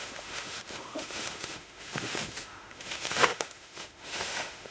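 Bubble wrap, taped around a cardboard box, crinkling and crackling as it is pulled and peeled off. It comes in repeated rustling bursts, the loudest about three and a half seconds in.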